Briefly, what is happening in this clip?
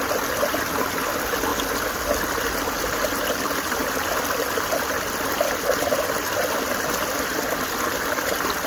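Water running and trickling steadily, the sound of a leak through a beaver dam that the beaver is working to plug.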